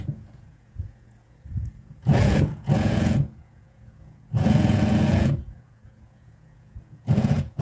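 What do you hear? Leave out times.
Juki industrial sewing machine stitching in stops and starts. It gives a few quick spurts.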